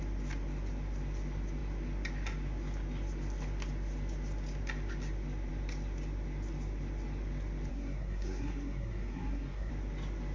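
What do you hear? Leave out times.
A steady low electrical hum.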